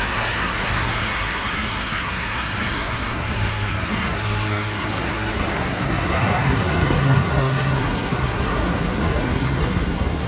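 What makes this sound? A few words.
car tyres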